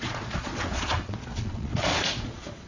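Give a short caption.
Havanese puppies playing on mats and carpet: faint scuffling and patter of small paws, with a few short sharp clicks or knocks.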